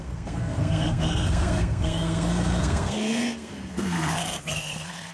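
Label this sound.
diesel truck engine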